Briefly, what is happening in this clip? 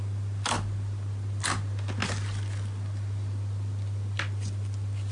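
Slime pressed and squeezed by hand.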